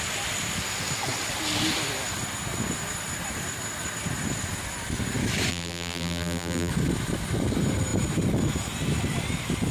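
Outdoor beach ambience dominated by wind buffeting the microphone as an irregular low rumble, with faint distant voices and two brief hissy swells about one and a half and five and a half seconds in.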